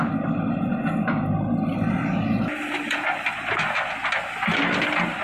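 Heavy diesel engine running steadily, with two brief noises over it. About halfway the sound changes abruptly to a string of sharp clatters and scrapes, loudest near the end.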